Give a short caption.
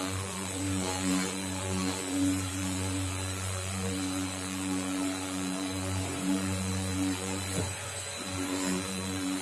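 Yokiji KS-01-150-50 electric random orbital sander running against a car body panel, a low machine hum that swells and fades as the pad is pressed and moved across the panel.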